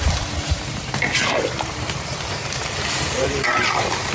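Spatula scraping and knocking against a large wok as diced pork belly is stir-fried, with a sharp knock about a second in and a louder one near the end.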